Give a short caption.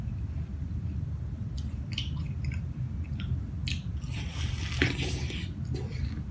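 Close-up chewing of juicy watermelon flesh: soft, wet mouth clicks and smacks, scattered at intervals.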